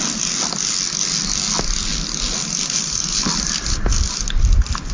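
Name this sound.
fly reel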